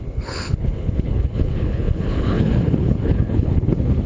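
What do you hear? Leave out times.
Wind rushing over the camera microphone during paraglider flight: a steady, loud, low rumble.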